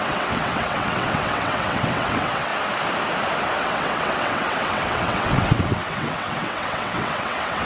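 Steady rush of a waterfall spilling down a rock wall into a pool. About five and a half seconds in, a few low gusts of wind buffet the microphone.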